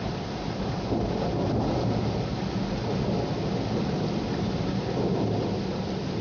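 Distant thunder rumbling continuously, swelling slightly about one and a half seconds in and again about four and a half seconds in, over a steady hiss of rain.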